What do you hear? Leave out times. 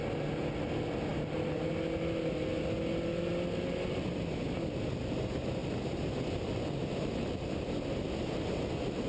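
SAAB 900 Turbo SPG's turbocharged four-cylinder engine pulling hard up a hill climb, under a dense rush of wind and road noise.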